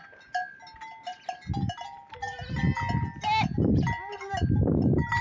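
Goats and kids bleating, with several loud calls in the second half. Short whistled notes of a red-cowled cardinal singing run over them.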